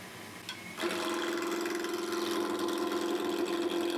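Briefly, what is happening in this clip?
A bandsaw cutting through a wooden blank.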